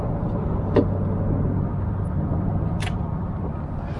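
Steady low outdoor rumble with two short sharp clicks, one about a second in and a thinner, higher one about three seconds in.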